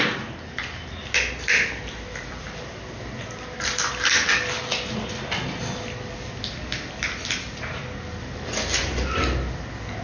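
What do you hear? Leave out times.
Plastic Kings Joy candy egg and its foil seal being handled and peeled open.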